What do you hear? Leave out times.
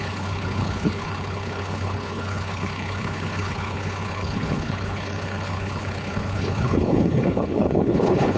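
Caterpillar D5K crawler dozer's diesel engine idling steadily.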